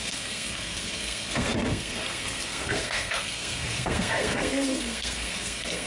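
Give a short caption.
Onion strips sautéing in a hot frying pan, a steady sizzle.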